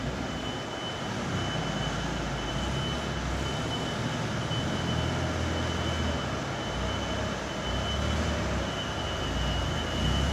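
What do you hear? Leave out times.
Propane-fuelled Hyster H50FT forklift engine running as the truck drives and turns.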